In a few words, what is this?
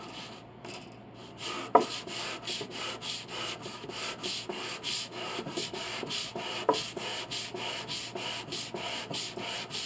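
woodworking hand tool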